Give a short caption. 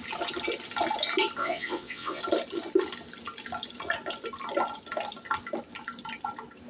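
Hot banana-peel tea poured from a small steel pot through a wire-mesh strainer into a large stainless-steel pot.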